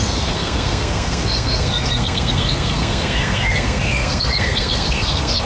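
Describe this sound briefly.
Small birds singing in the background, a string of short chirps and quick trills.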